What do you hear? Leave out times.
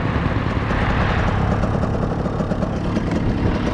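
KTM 125 SX two-stroke motocross engine heard from the rider's own bike, revving up and falling back through the gears while riding.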